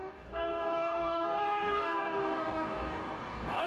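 Car horn: a short honk, then one long honk held for about three seconds, several tones sounding together.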